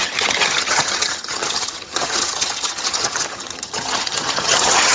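Plastic packaging bag crinkling and rustling as it is handled and a graduation cap is stuffed into it, in uneven bursts that swell again about four seconds in.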